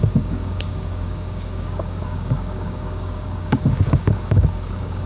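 Scattered computer keyboard and mouse clicks while code is being edited, most of them in a cluster about three and a half to four and a half seconds in, over a steady low hum.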